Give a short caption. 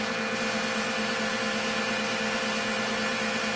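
Van de Graaff generator running: a steady motor drone with a whine layered over it and a hiss.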